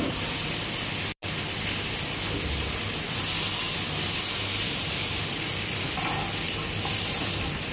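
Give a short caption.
Split whole chicken sizzling in a non-stick frying pan on a gas burner.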